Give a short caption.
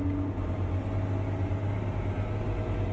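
Off-road dump truck's diesel engine running steadily with a deep drone, heard from inside the cab while the truck drives along.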